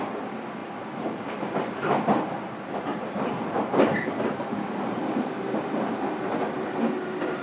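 JR Kyushu 305 series electric multiple unit heard from inside a motor car, running along with a steady rumble. The wheels clack over rail joints a few times, loudest about three and a half seconds in.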